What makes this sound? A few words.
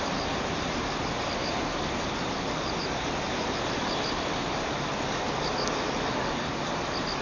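traffic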